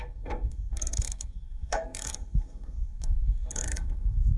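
Ratchet wrench clicking in several back-and-forth strokes as it undoes a 10 mm fuel-tank bolt.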